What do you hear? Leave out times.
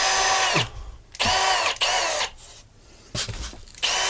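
Cordless drill spinning a sharpened length of insulation hanging wire up through roof plywood and shingles to bore a small locating hole.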